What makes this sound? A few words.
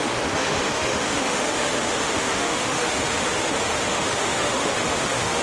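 river rapids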